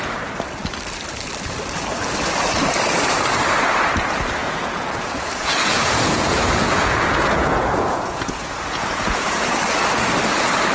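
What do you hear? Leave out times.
Lake Superior waves breaking and washing up a gravel beach.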